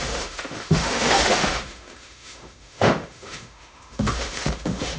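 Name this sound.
plastic packaging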